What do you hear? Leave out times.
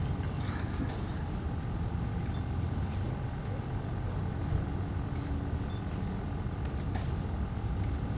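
A steady low mechanical rumble, like a running engine, with a faint steady hum and a few faint clicks over it.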